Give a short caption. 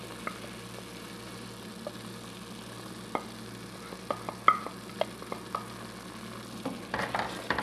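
A wooden spoon stirring a thick, creamy curry sauce in a cooking pot, scraping and knocking against the pot in quick strokes.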